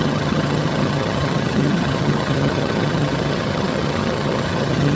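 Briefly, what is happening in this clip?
Renault Trafic van's diesel engine running, an uneven low rumble over a steady hiss.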